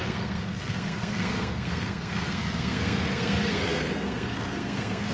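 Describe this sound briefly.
Several V8 demolition derby cars' engines running and revving together in a loud, continuous rumble.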